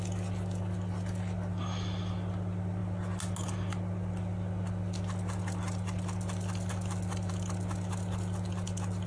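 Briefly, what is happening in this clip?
A steady low hum, with scattered small clicks and taps as hands press a smartphone's screen into its frame.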